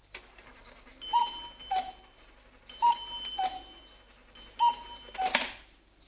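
Citizen cuckoo clock striking three o'clock: a click as the mechanism trips, then three falling two-note cuckoo calls from its bellows, each with a small bell ringing.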